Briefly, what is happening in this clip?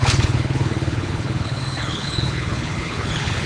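Steady low engine rumble of motor vehicles on the street.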